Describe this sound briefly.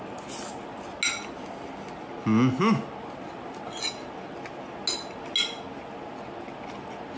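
A metal spoon clinking against a plate now and then, four or five sharp separate clicks.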